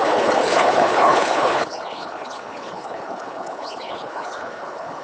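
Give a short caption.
Outdoor park ambience: a murmur of distant people's voices with small birds chirping now and then.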